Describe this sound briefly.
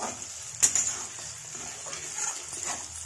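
Metal spatula scraping and knocking against a steel kadhai at an irregular pace, stir-frying fish roe in hot oil with a light sizzle underneath.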